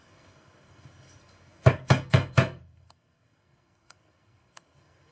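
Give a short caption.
Scissors snipping thin tinplate.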